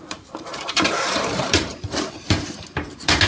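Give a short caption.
Handling noise from a computer power supply unit and its attached cables: rustling with scattered knocks and clicks.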